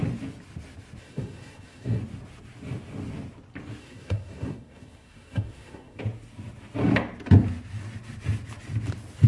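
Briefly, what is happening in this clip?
A cloth wiping and rubbing the plastic inner liner of a Samsung refrigerator in uneven strokes, with occasional knocks against the plastic.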